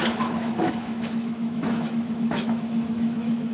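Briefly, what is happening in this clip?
Streetcar 2894 rolling slowly with a steady hum and its wheels clicking and knocking over the track at uneven intervals.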